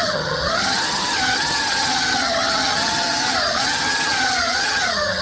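FPV quadcopter's brushless motors and propellers whining loudly, picked up by the camera on board. The pitch wavers with the throttle and drops sharply twice, about half a second in and near the end, as the motors slow.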